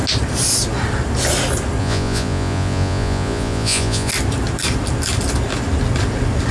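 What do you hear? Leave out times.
Close-up eating sounds of mustard greens and pork.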